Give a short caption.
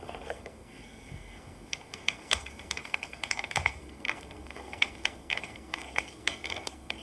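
A small wire whisk clicking and scraping against a white enamel saucepan, beating eggs, sugar and orange juice for orange curd.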